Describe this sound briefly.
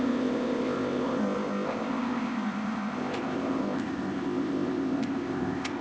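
Toyota AE111 Trueno's 4A-GE 20-valve four-cylinder heard from inside the cabin, pulling hard on track.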